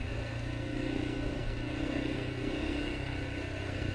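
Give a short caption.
Yamaha XT250's single-cylinder four-stroke engine running steadily under way on a dirt road, with only small rises and falls in engine speed.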